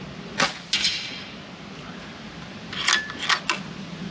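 Moderated Weihrauch HW100 PCP air rifle firing a shot: a sharp crack about half a second in, then a second smaller crack about a third of a second later, the pellet striking the target. Near the end, three or four quick metallic clicks as the action is cycled for the next shot.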